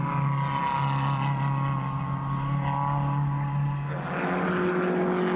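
Suzuki Swift race car engines running at high, steady revs through a corner. About four seconds in, the note changes to a slightly higher one.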